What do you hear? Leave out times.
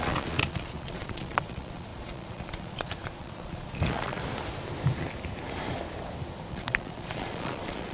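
Footsteps and rustling in dry fallen leaves, with irregular crunches and crackles.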